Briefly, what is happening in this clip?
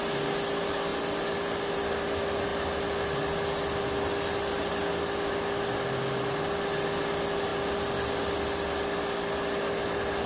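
Spray-painting equipment running: a steady mechanical drone with a constant hum and a hiss of air from the compressed-air spray gun and its air supply.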